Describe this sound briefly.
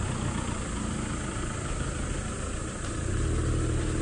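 An engine running at low revs.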